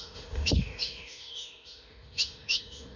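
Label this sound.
grosbeak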